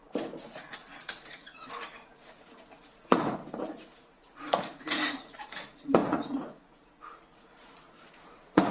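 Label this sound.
jackhammer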